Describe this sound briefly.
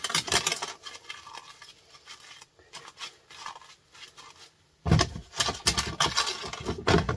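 Small pieces of scrap copper from stripped transformers clinking and rattling as they are handled and dropped into a plastic tub.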